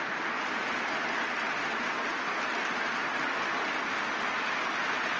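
OO gauge model goods train running along the layout's track: a steady, even rolling hiss of the wagons on the rails.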